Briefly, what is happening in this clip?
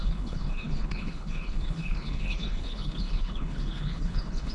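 Songbird singing in the evening forest.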